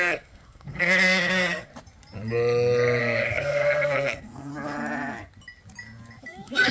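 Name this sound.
goat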